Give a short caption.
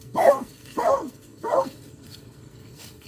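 A beagle barking in play.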